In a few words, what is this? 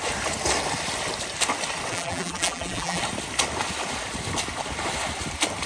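swimming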